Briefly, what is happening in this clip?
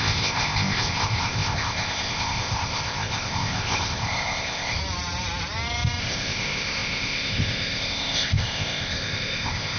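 Dremel rotary tool grinding old glue off the bead of a rubber RC car tire. Its motor whine wavers up and down in pitch as it bites into the rubber.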